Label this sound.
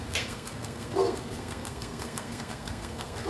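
dog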